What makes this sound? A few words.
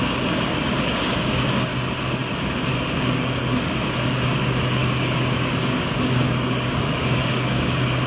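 heavy machinery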